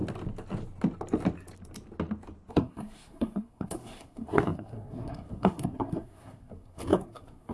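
Irregular knocks, taps and rustles of a plastic dirt-bike fuel tank being handled while the fuel pump assembly and its wiring are worked through its opening, over a faint steady hum.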